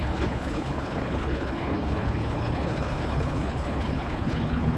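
Steady low rumble of a 50-ton rotator tow truck's diesel engine running while its boom lowers a box truck onto its wheels.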